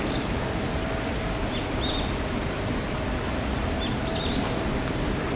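Small birds chirping: short high calls, about half a dozen, scattered across a steady background hiss of outdoor ambience.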